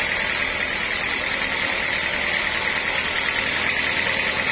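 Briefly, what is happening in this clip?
Band sawmill running steadily.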